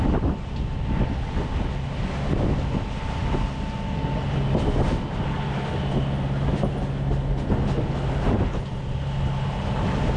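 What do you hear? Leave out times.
A sailboat's 54-horsepower Yanmar diesel engine running steadily under way, with wind buffeting the microphone and water rushing along the hull.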